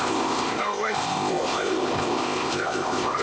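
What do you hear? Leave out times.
A man speaking steadily into a microphone, with a faint steady hum in the background.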